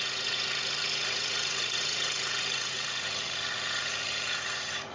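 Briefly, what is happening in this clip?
DeWalt scroll saw running steadily while its blade cuts a wooden puzzle piece.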